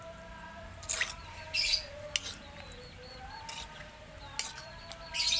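Metal spoon scraping against a rough stone mortar (cobek) as it stirs fish in sauce: about six short scrapes at uneven intervals, the longest near the end.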